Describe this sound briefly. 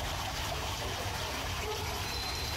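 Garden water wall fountain: water spilling down a stone-clad wall into its basin, a steady trickling splash.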